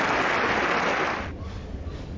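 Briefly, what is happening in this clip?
Crowd applauding.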